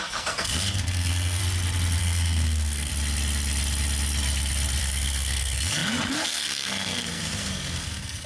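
Corvette C6 Z06's 7.0-litre LS7 V8 idling through long-tube headers, a cat-less X-pipe and the stock NPP mufflers. About five and a half seconds in it is blipped once: the pitch rises quickly and falls back to idle.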